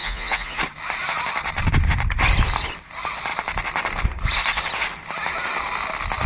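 Spinning reel clicking and ratcheting as its handle is cranked against a hooked fish. Low rumbles come in about one and a half seconds in and again near the end.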